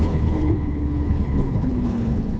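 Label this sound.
bus engine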